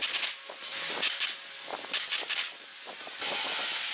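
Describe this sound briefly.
Sharp clicks and knocks of wood and tools being worked on a pine frame, including pneumatic nailer shots.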